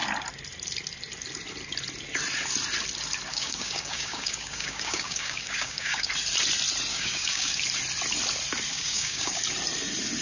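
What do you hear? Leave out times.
Running water from a salon shampoo-bowl hand shower, spraying through wet hair and splashing into the basin during a rinse. The hiss of the spray drops away briefly several times and comes back.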